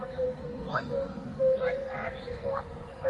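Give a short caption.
Forest ambience of birds calling.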